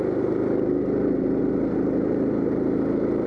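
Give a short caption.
Coleman CT200U mini bike's small single-cylinder four-stroke engine running steadily under load through its CVT.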